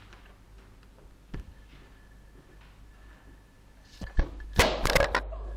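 Something falls and clatters: a burst of loud knocks and rattling about three and a half seconds in, after which a steady low hum is louder than before. A single light click comes a little earlier.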